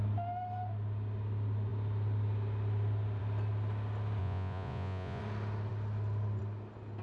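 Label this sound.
diesel locomotive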